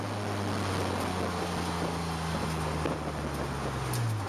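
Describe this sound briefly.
Race car engine heard from inside the stripped cockpit under sustained throttle, its note climbing slowly for a long stretch.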